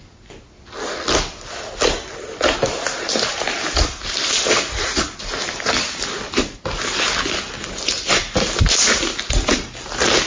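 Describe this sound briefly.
Hands squeezing, stretching and folding thick slime mixed with small foam beads, giving irregular sticky crackles and pops.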